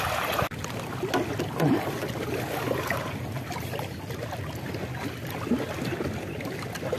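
Small waves lapping and trickling on the lake surface, a soft steady wash, with a few faint knocks and clicks from handling the rods and pole.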